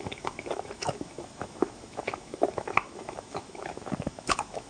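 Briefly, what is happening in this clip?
Close-miked biting and chewing of frozen strawberry chaltteok ice, rice cake wrapped around ice cream, in dense, irregular crisp clicks.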